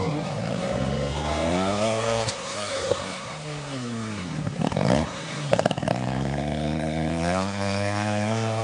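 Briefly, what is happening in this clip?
Trials motorcycle engine revved in repeated short throttle blips.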